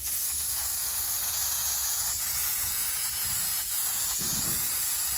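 Airbrush spraying paint: a steady hiss of air from the gun, with a few faint clicks.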